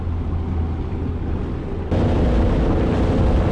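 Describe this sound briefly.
Honda outboard motor running steadily at low speed.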